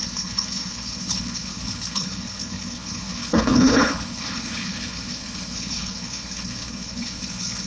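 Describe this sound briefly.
Egg omelette mixture sizzling in a hot, oiled nonstick frying pan, with a few light taps of a fork on the pan as it is spread out.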